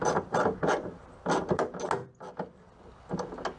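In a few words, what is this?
ratchet wrench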